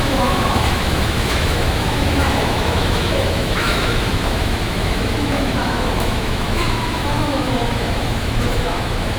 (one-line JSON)
{"title": "新竹縣游泳館, Zhubei City - Walk through the passage between buildings", "date": "2017-05-07 14:21:00", "description": "Walk through the passage between buildings, Traffic sound", "latitude": "24.82", "longitude": "121.02", "altitude": "33", "timezone": "Asia/Taipei"}